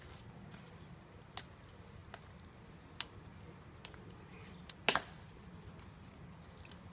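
Sharp, isolated clicks and snaps from ceremonial guards' drill at a changing of the guard: a few faint ones, then a loud ringing snap about four and a half seconds in and another at the very end, over a low steady background rumble.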